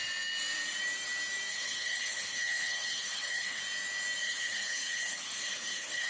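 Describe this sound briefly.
Blade mSR micro RC helicopter's small brushed electric motor and rotor, a high-pitched whine.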